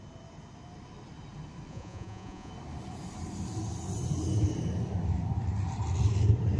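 A tram running on street track, its low rumble of wheels on rail swelling steadily and loudest about two-thirds of the way through, as it draws close and passes.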